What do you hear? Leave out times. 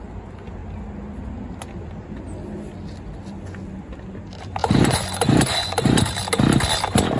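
Echo CS-590 Timberwolf two-stroke chainsaw being started from cold: rough sputtering pulls on the starter cord.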